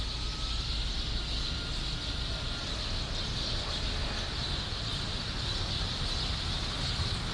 雙十人行廣場, Banqiao Dist., New Taipei City - Sparrow
Very many sparrows, Traffic Sound
23 September 2015, ~18:00